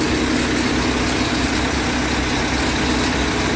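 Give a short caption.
Scania R-series V8 diesel truck engine idling steadily.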